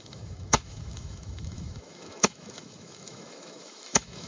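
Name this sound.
Roman candle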